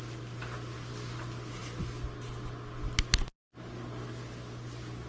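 Steady low hum of a kitchen's room tone, with a few knocks and bumps about two seconds in and again around three seconds in, followed by a split-second gap of total silence.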